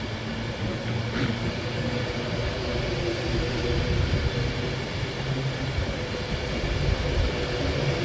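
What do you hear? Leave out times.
Avanti West Coast Class 390 Pendolino electric train running past the platform: a steady rumble of wheels on rail with a faint electric whine from the traction gear.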